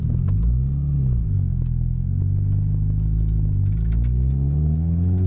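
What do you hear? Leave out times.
Toyota Celica GT-Four race car's turbocharged four-cylinder engine, heard from inside the cabin, pulling away and accelerating hard through the gears.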